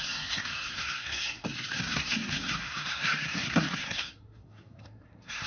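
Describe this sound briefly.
Battery-powered toy train with spinning plastic gear wheels running on a wooden table: its small motor and gears whirr while the wheels clatter and scrape on the wood.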